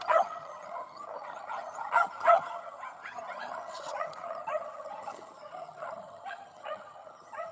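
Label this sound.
dog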